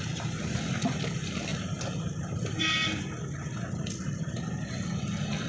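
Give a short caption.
Road traffic crossing the railway.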